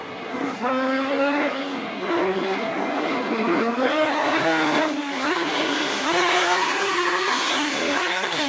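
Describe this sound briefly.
A sports-prototype race car's engine being worked hard through a slalom, its pitch rising and falling again and again as it accelerates, lifts off and shifts between the cones.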